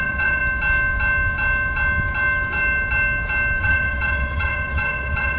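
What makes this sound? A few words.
crossing bell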